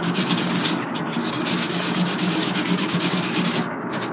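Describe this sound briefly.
A paper blending stump rubbed quickly back and forth over a graphite pencil drawing on watercolour paper: a faint, steady scrubbing that smooths the pencil tone into the paper.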